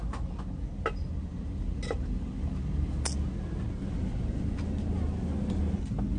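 Three sharp metallic clinks about a second apart, from a T-bar socket wrench and bolts being worked on a motorcycle's clutch pressure plate, over a steady low hum.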